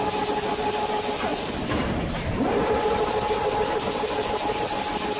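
Chain-link fence weaving machine running over a steady mechanical hiss. Its motor gives a steady whine that cuts out about a second in, then rises in pitch as it spins back up about a second later.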